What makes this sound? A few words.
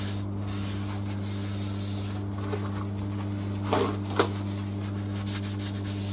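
cloth rubbing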